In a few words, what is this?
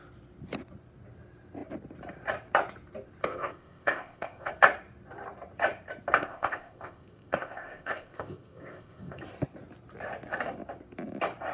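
fingerboard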